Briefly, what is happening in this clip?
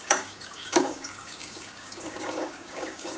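Cast iron cylinder sleeve being slid by hand onto an aluminium mandrel held in a lathe chuck.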